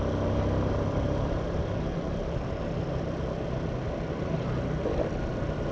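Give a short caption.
Freshly overhauled Yamaha Jupiter MX 135 single-cylinder four-stroke motorcycle engine running steadily while the bike is ridden, with road and wind noise underneath.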